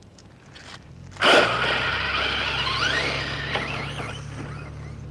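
Radio-controlled truck launching on loose gravel and sand: a sudden loud spray of grit as the wheels spin for traction about a second in, then its motor whining, rising and wavering in pitch, and fading as it speeds away.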